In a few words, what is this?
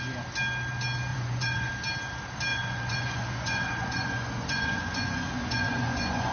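crossing bell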